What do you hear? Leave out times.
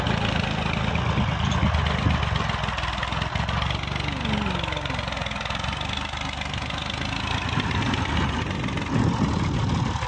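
Heavy diesel engine of a tractor or truck running steadily.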